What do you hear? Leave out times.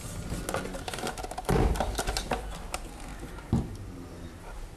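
Plastic packaging rustling and crinkling and cardboard shuffling as a new UPS is unpacked and handled by hand, with scattered clicks and a few sharper knocks.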